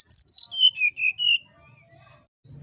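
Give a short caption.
Brown-chested jungle flycatcher (sikatan rimba dada coklat) singing three short phrases of clear whistled notes, mostly falling in pitch.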